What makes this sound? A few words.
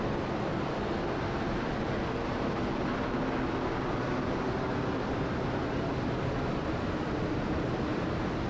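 ocean waves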